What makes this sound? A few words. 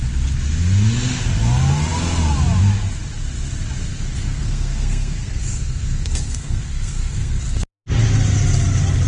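car engine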